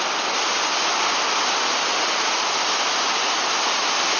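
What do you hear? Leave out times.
Waterfall and rocky stream: a steady, unbroken rush of falling water.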